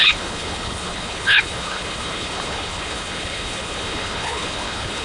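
Two short, high animal calls, one about a quarter second in and one about one and a half seconds in, each dropping quickly in pitch, over a steady hiss. A few faint gliding calls follow later.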